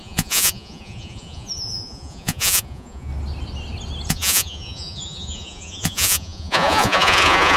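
Four short sharp clicks, each followed by a brief rustle, about two seconds apart. About seven seconds in, a tractor engine starts and runs at a rapid, knocking idle.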